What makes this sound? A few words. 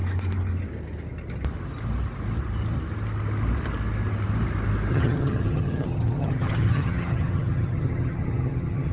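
diesel engine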